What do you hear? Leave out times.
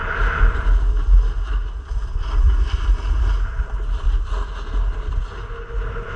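Wind buffeting an action camera's microphone with a low, gusting rumble, over a steady hiss of sliding down a ski run on snow.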